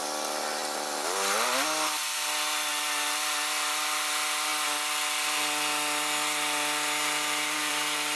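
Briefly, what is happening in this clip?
Woodland Mills HM122 portable band sawmill cutting a yellow pine log.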